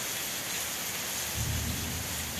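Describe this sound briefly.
Steady rain falling, a constant even hiss, with three brief low rumbles.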